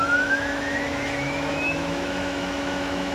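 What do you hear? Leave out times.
Stepper motors of a homemade CNC router driving the X axis: two faint rising whines as the axis speeds up, over a steady hum. The motors run quietly now that shielded, grounded wiring has cured their EMI noise.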